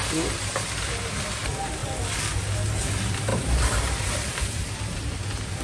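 Fried rice with bean sprouts and sweetcorn sizzling in a non-stick pan while a wooden spatula stirs and scrapes through it.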